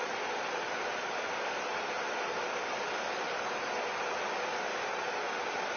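Row of Antminer ASIC crypto-mining units running, their cooling fans making a loud, steady rushing whir with a faint whine in it.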